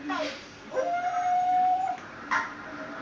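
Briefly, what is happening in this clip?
A dog whimpering in a few falling whines.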